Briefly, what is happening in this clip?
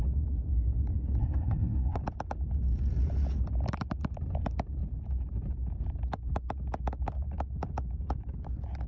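Vehicle rolling slowly along a gravel road, heard from inside the cabin: a steady low rumble with many sharp pops and crackles of gravel under the tyres.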